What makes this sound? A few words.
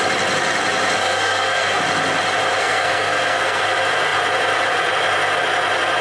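lathe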